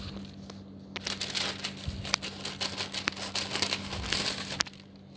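A sheet of baking paper crinkling and rustling as it is pulled out flat and cut with scissors, with a few sharp snips and crackles.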